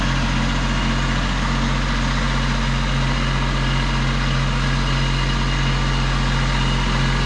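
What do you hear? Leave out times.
Kubota compact tractor's diesel engine running at a steady speed while the tractor carries a log in its front-loader grapple.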